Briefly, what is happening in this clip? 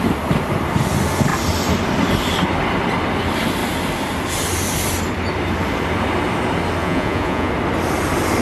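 Great Western Railway Class 43 HST power car 43187 passing close by, its diesel engine running with a steady low hum.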